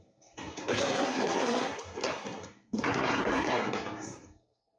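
Loose crushed-stone gravel rattling and grinding as a hand rummages through it to pick out stones, in two bursts of about two seconds each.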